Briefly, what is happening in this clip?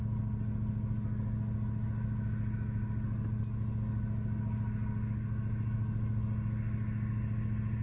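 A lobster boat's engine running with a steady low drone that never changes pitch.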